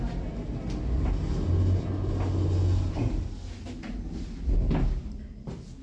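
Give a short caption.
Mitsubishi hydraulic elevator.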